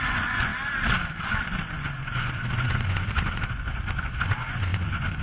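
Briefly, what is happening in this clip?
A radio-controlled model vehicle's motor running as it drives over grass, its pitch rising and falling again and again with the throttle. A few sharp knocks break in.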